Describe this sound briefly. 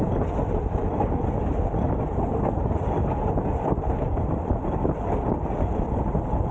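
Ffestiniog Railway narrow-gauge steam train running, heard from a wooden coach window: a steady rumble of the coaches and wheels on the track.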